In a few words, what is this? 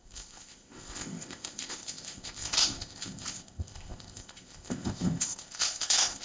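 plastic packet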